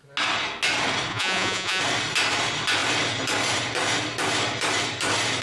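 Hammer blows on wrought iron, steady at about two strikes a second, with the iron ringing between blows. The smith is knocking a misplaced scroll of the gate up into position.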